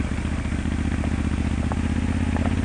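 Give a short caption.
Moto Guzzi Stelvio's 1151 cc 90° V-twin running steadily at light throttle on a rough gravel track.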